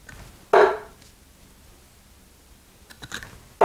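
Two Loxley Steve Hine 23.5-gram tungsten steel-tip darts thudding into a bristle dartboard, one about a second in and one near the end. A couple of faint clicks come just before the second.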